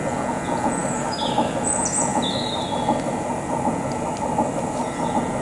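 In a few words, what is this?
bird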